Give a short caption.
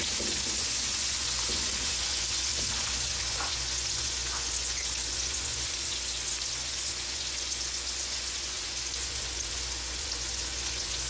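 Sliced red onions and minced garlic sizzling in hot oil in a wok.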